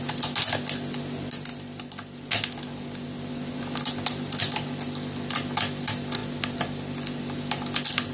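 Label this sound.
lock picking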